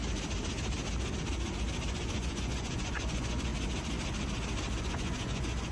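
Steady low rumble of outdoor railway-station ambience, with one faint short click about three seconds in.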